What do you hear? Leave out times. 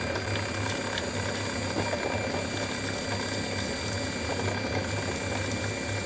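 Food processor motor running steadily while garlic cloves are dropped through the feed tube onto the spinning blade to be chopped.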